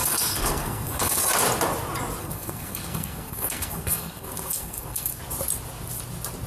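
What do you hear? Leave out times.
A padlock and key handled at a metal-grilled door, with scattered sharp clicks, rattles and knocks as it is unlocked and opened.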